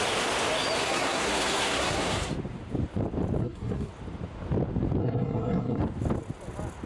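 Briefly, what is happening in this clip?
Outdoor ambience: steady wind noise on the microphone with low buffeting and rustling.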